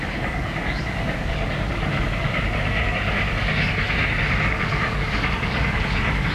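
A 1958 Fablok-built WP class steam locomotive approaching under steam: a steady mix of exhaust hiss and the rumble of its running gear on the rails, growing slightly louder as it comes.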